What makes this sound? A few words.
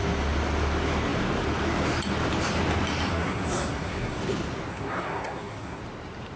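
vehicle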